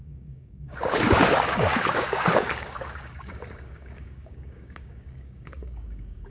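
An American crocodile lunging at raw meat and seizing it, a sudden loud splash and thrash of water about half a second in that lasts about two seconds, then fades into softer sloshing. A few sharp clicks follow near the end.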